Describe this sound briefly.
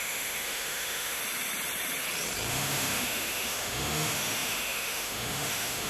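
Light clicks of LEGO parts being handled over a low hum.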